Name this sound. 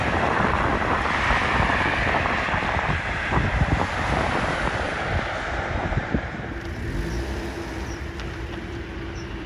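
jet engine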